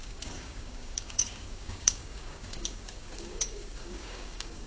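Scattered light clicks and taps of hard 3D-printed plastic parts being handled and fitted together, about eight in five seconds, over a steady low hum.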